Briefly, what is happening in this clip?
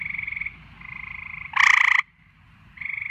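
Tree frogs calling.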